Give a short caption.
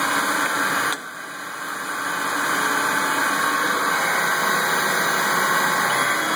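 A CNC-converted Grizzly G4002 metal lathe running an automatic cycle, its spindle and drives giving a steady mechanical hum mixed with the hiss of coolant spray.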